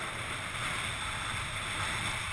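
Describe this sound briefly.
Skis sliding over groomed snow with wind rushing over a helmet camera's microphone.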